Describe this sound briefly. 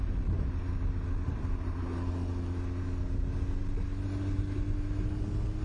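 Motorcycle engine running steadily with wind rush.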